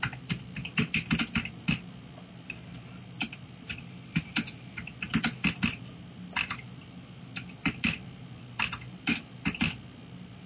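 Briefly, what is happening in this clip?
Computer keyboard being typed on: keystrokes come in short irregular bursts with pauses between them, as a line of text is entered a few letters at a time.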